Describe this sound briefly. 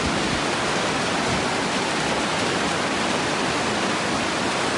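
Steady, even hiss of rain falling on rainforest foliage.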